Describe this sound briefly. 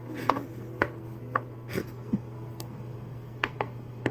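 Irregular sharp clicks and taps, a dozen or so, from a plastic baby spoon knocking against a plastic high-chair tray and the baby's mouth during spoon-feeding, over a steady low hum.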